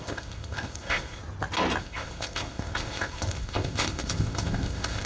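Dry vine twigs crackling as they burn in a metal grill: scattered sharp snaps, with one louder pop about one and a half seconds in.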